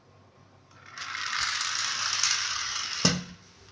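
A toy car made from an old computer mouse, its wheels and geared drive whirring steadily on a tile floor for about two seconds, starting about half a second in and ending with one sharp knock.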